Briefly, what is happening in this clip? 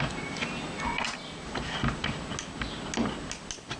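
Irregular small metallic clicks and taps from the parts of a Kodak Retina Ia camera's top-plate mechanism as they are handled and fitted.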